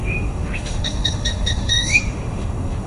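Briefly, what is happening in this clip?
Birds chirping on and off over a steady low background rumble.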